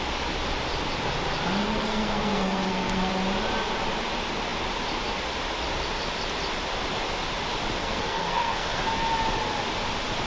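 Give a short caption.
Outdoor rural ambience.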